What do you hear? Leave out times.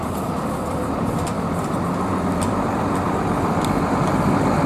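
Intercity coach's diesel engine running as the bus pulls slowly past close by, growing steadily louder.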